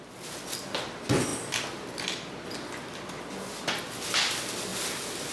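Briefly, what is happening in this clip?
Handling noise in a room.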